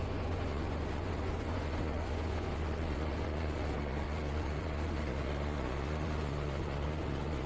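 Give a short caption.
Motorcycle engine running at a steady low pitch under road noise.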